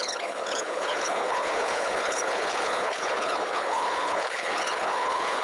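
Steady road and wind noise inside a moving Hyundai Tucson's cabin, with short high chirps every second or so.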